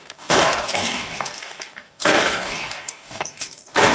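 Two loud crashes of something breaking and shattering, about two seconds apart, each trailing off in a clatter of falling pieces, then a single sharp knock near the end.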